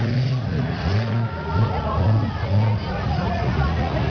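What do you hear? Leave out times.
School bus engines running and revving as the buses manoeuvre, under steady crowd voices.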